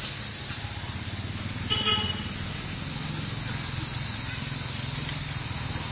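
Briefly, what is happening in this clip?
Steady high-pitched drone of an insect chorus in the trees, over a low steady hum.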